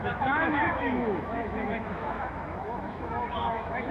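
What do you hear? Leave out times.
Voices of football players and spectators calling out across an open-air pitch.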